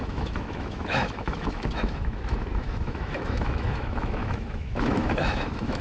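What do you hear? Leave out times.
Specialized Turbo Levo e-mountain bike rolling over wet roots on a trail, its tyres rumbling and the bike rattling and knocking in quick irregular clicks. Strong wind buffets the helmet-mounted microphone.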